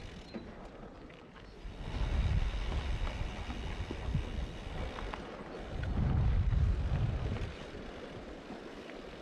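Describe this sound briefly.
Wind buffeting the action camera's microphone on a mountain bike moving at speed.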